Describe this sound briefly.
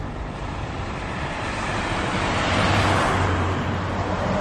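Large coach buses and road traffic: a bus engine rumbling at low speed.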